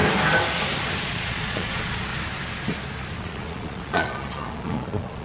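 Car tyres hissing through wet slush on the street, loudest at first and slowly fading. A single sharp metallic clank with a brief ring about three and a half seconds in.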